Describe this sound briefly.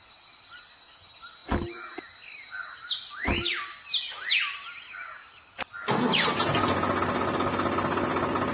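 A few sharp taps and short bird chirps.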